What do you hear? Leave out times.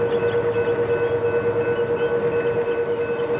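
Grade-crossing warning bell ringing in a rapid, steady pulse as a freight train of covered hoppers rolls by, with birds chirping over it.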